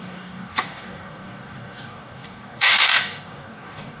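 A single loud, sharp crack about three seconds in that dies away within half a second, after a faint click about a second in.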